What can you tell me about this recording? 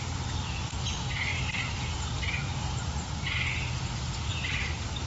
Soundscapes > Nature
Icicle Drips and Morning Birds
A recording of icicles dripping onto leaves, with a background of morning birds. Captured in a city park in Nashville TN. Equipment- Pair omni Clippy EM272 mics. Zoom F3 field recorder.
field-recording, ambient, background-sound